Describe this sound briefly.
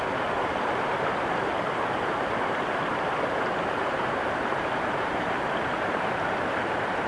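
Fast river current rushing over rocks in a shallow stretch, a steady rush of water.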